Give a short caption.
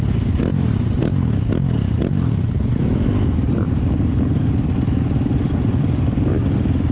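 Yamaha YZ450F supermoto's single-cylinder four-stroke engine running at low revs, with other motorcycles around.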